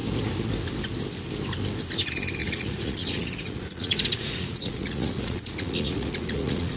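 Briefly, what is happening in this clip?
Hummingbirds squabbling at a feeder: several bursts of high, rapid squeaky chips and chatter.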